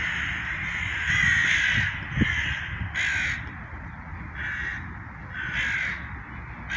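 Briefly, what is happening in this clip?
Many birds calling harshly over one another.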